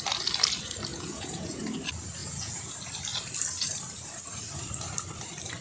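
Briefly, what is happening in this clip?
Water splashing and sloshing as eggs are dipped into and lifted out of a clay pot of water by hand, with scattered small clicks and knocks.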